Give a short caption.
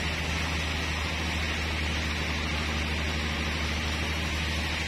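Band sawmill machinery running with a steady mechanical drone and low hum.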